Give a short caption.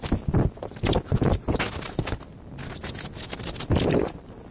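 Aluminium cylinder head from a Kawasaki FH721D being hand-lapped flat on wet 220-grit sandpaper.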